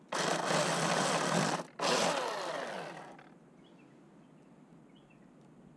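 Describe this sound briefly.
Milwaukee M18 Fuel cordless brushless chainsaw cutting through a log.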